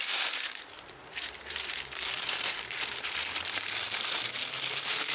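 Clear plastic bags crinkling and crackling as they are handled and opened around the cables inside them, a busy, irregular run of small crackles.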